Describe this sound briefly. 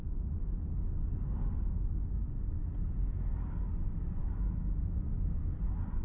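Inside a car cabin: the turn-signal indicator ticks steadily while the car stands in a queue.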